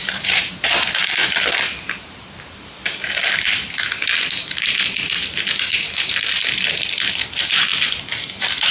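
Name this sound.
plastic wrapper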